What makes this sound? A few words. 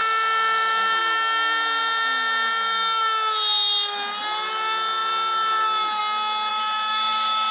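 CNC router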